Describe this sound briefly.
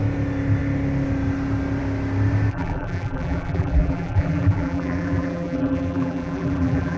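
Motorboat engine running steadily at cruising speed: a loud, steady drone.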